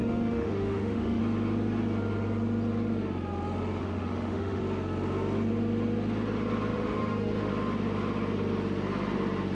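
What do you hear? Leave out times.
Site dumper's diesel engine running steadily with a strong even note.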